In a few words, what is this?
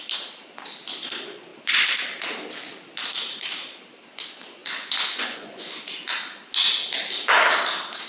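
water drips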